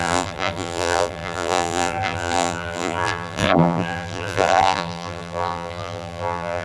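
Crisp flesh of a yellow bell pepper cracking as its stem and core are pressed in by hand, with soft handling and rubbing on a wooden board. One loud sharp crack about three seconds in, and smaller cracks about a second later.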